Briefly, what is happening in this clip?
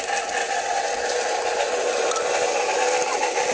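Garden-railway model Burlington Zephyr train running by, its rear motor removed: the remaining electric motor and gearing give a steady whirring whine that grows louder as the train comes close.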